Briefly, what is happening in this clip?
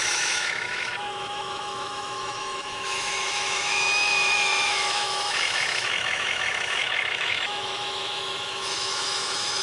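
Electric motors and plastic gearboxes of a radio-controlled model excavator whining as it digs and swings its boom and bucket.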